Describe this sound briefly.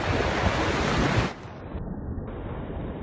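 Steady rushing noise of sea surf and wind, with no distinct events.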